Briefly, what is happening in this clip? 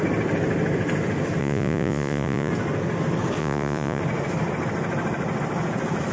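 Bangladesh Railway diesel locomotive's engine running close by.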